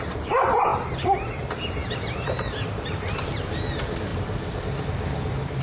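A dog barks three times, sharply, about half a second in, then birds chirp in a quick series of high calls over a steady low hum.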